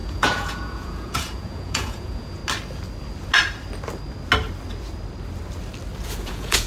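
Garden hoe chopping into weedy ground, a series of sharp, irregular knocks about a second apart, two of them much louder than the rest.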